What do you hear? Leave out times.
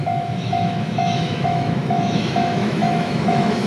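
Level-crossing warning bell dinging rapidly and evenly while an electric train approaches.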